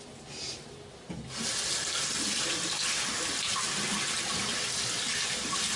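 A water tap running into a sink, turned on about one and a half seconds in and running steadily.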